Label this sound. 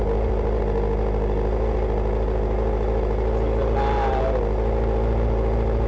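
motorcycle engine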